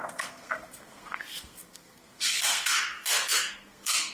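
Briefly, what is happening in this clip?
A padlock being unlocked and a metal barrel bolt on a wooden door worked open.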